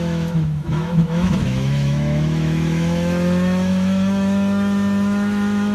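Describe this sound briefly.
4x4 pickup truck's engine revving hard under load as it climbs a steep mud trench: held at high revs for long stretches, with repeated drops and surges in pitch.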